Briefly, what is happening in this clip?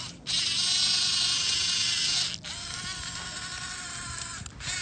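Small electric gear motors of a KIZJORYA 1:20 remote-control toy excavator whining as the arm and bucket move through the demo routine.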